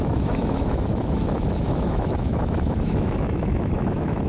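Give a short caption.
Heavy wind buffeting the microphone while riding at speed, a loud steady rumble.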